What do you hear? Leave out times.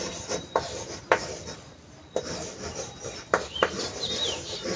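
Chalk writing on a chalkboard: sharp taps as the chalk meets the board at each stroke.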